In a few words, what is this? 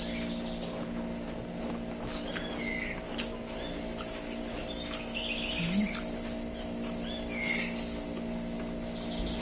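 animal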